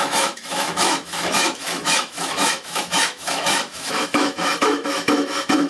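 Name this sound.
hand saw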